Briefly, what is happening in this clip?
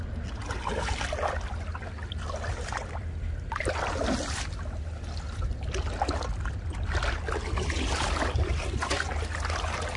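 Shallow water splashing and sloshing irregularly as a person wades and hauls in a fine-mesh fishing net, over a steady low rumble of wind on the microphone.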